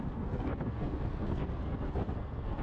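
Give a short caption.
Strong wind buffeting the microphone, a loud, continuous low rumble with no breaks.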